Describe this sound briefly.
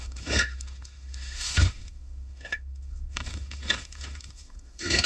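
Hollow concrete blocks being set down and shifted into place on stony ground: irregular knocks, clinks and scrapes of block against block and against stone, with a few sharper knocks standing out.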